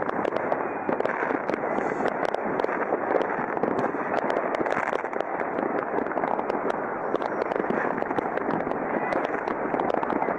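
Many fireworks and firecrackers going off at once: a dense, unbroken crackle of bangs and pops.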